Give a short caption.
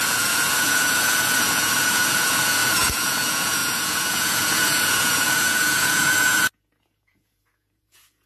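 Electric food processor blending.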